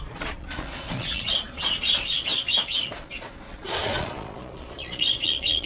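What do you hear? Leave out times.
Domestic pigeons cooing and flapping their wings, with small cage birds chirping in short repeated trills.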